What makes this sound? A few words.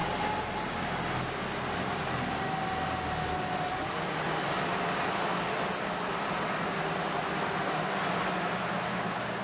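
amphibious vehicle engine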